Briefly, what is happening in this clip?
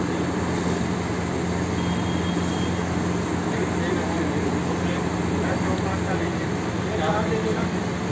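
Kulchas frying with onions and tomatoes on a large tawa griddle: a steady sizzle over a constant low hum.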